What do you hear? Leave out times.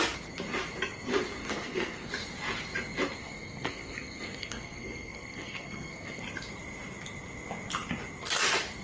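Crunching bites into thin, crisp flatbread, each a sharp crackle, with quieter chewing between.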